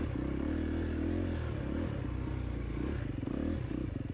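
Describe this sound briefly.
Dirt bike engine running along a trail, its pitch rising and falling as the throttle is opened and closed, with constant clattering and rattling over the rough ground.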